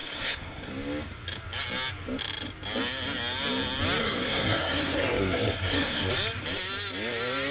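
Dirt bike engine revving, its pitch rising and falling again and again, with wind noise on the helmet-mounted camera. A sharp click about a second before the end.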